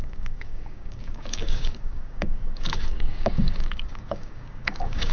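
Wet, irregular squelching, slapping and clicking as a raw giant Pacific octopus is handled and cut into sections with a knife.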